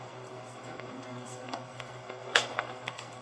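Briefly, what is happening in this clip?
Small plastic toy parts and packaging being handled while a tiny plastic telescope accessory is taken out of its box: light rustles and small clicks.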